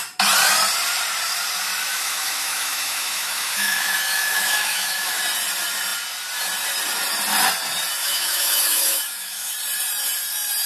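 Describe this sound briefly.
A few sharp knocks.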